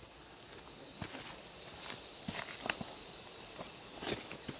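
Night insects singing a continuous, steady high-pitched trill, with irregular soft footsteps on leaf litter and bare ground.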